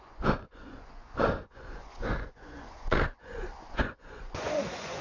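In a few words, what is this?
man, waterfall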